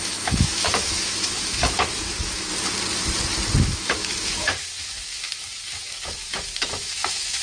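Rice with shrimp and squid stir-frying in a frying pan: a steady sizzle, with a wooden spatula scraping and tapping against the pan many times as it breaks up and turns the rice.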